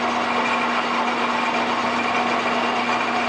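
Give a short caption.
Metal lathe running at a steady speed while a tool held in its lantern toolpost machines the spinning hub: an even whirr with a constant hum.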